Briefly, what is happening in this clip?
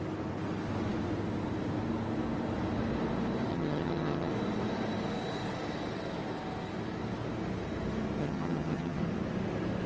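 Diesel engines of farm tractors and a self-propelled forage harvester running as they drive past one after another.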